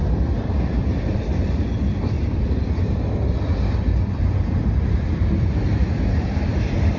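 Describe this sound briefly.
Freight train of open-top gondola cars rolling past: a steady low rumble of steel wheels on the rails, with a few sharp clicks as wheels cross rail joints.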